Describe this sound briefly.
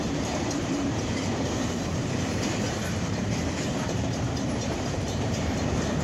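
Double-stack intermodal container train's well cars rolling past, their steel wheels running steadily on the rails.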